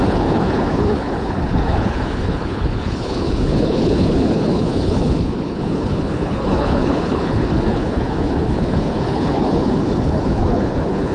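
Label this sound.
ocean surf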